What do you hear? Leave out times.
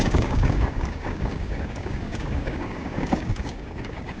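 Mountain bike descending a rough dirt trail: a constant rumble of tyres over dirt and rocks, with many sharp rattles and knocks from the bike over bumps.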